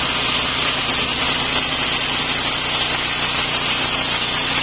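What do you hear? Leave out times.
Machinery for removing acid-etched graffiti from window glass running steadily: a constant, unchanging machine drone.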